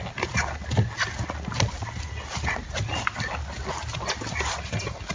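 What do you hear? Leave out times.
Regular hoofbeats of a grey horse trotting on grass.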